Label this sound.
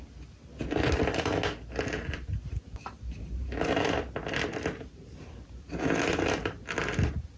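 rolling pin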